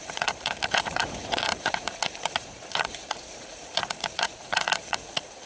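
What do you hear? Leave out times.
Irregular clicks and rattles of a mountain bike riding fast over a rough dirt trail, with uneven gaps between them.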